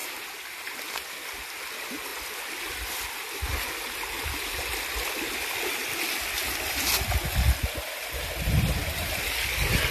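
A shallow rocky creek rushing and babbling in a steady hiss that grows louder toward the end.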